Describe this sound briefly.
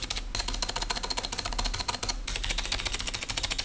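Typing on a mechanical keyboard 3D-printed throughout, including its case, plate, switches, stabilizers and keycaps: fast, continuous key clacking.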